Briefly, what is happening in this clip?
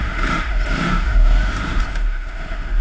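Pit bike's single-cylinder engine running at low revs over a rough, muddy trail, with scrapes and clattering knocks as the bike pushes through undergrowth and over bumps.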